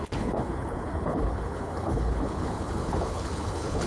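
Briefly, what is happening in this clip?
Passenger train running along the track.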